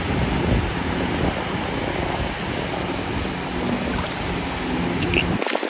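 Wind buffeting the microphone over the rush of small waves washing the shallow shoreline, a steady noise with a low rumble that cuts off abruptly near the end.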